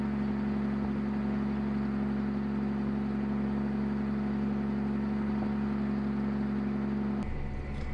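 John Deere 7230R tractor's six-cylinder diesel engine running at a steady working speed, heard inside the cab as a constant drone. Near the end the sound changes abruptly to a rougher, less even cab noise.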